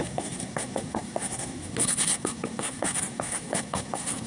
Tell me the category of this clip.
Sound effects > Human sounds and actions